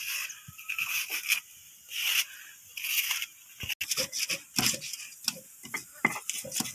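Kitchen knife slicing through a large red onion held in the hand, a few crisp cuts. In the second half comes a quick run of short clicks and knocks.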